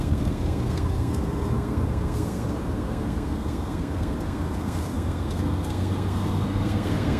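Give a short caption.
Inside a moving taxi: the steady low rumble of the car's engine and tyres on the road.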